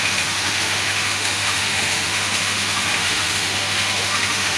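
Koi pond water rushing and bubbling steadily, with a low, even hum beneath it.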